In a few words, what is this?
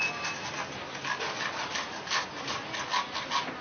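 fish scaler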